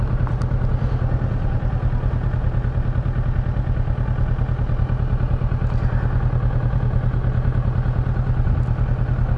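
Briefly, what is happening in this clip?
Kawasaki Versys 650's parallel-twin engine running at low, steady revs, heard from the rider's seat.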